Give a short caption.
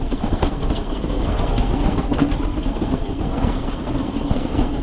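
Mountain bike clattering and rattling over rough, rocky trail at speed: a dense, steady run of small knocks from the frame, chain and wheels, over tyre and wind rumble on the action camera's microphone.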